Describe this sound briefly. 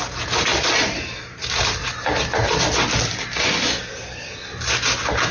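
A kitchen knife cutting crisp stuffed chilli fritters on a wooden cutting board, in short intermittent strokes.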